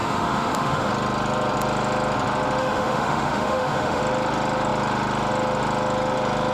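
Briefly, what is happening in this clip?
Tigmax TH2900DX portable generator's GX160-type single-cylinder four-stroke gasoline engine running steadily just after a recoil pull-start. The generator is producing no electrical output: its voltmeter does not move.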